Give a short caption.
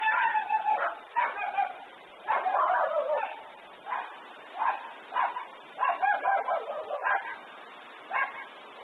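A dog barking over and over, picked up by a home security camera's microphone.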